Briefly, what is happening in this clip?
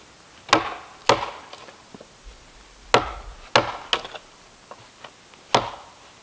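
Wooden mallet striking a wood chisel cut into a log.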